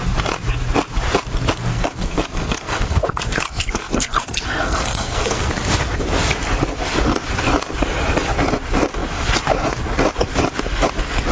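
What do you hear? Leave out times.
Close-miked crunching and chewing of ice frozen with basil seeds.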